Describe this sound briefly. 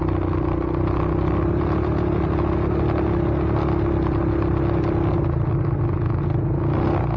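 A steady vehicle rumble with a constant low drone running unbroken.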